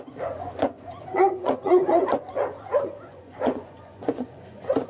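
Chinese cleaver chopping carrots on a wooden chopping board, a sharp knock every half second to a second, while dogs bark and whine in the background.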